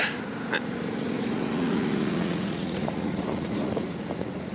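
A motor vehicle passing on the road, its engine hum swelling to a peak about two seconds in and then fading.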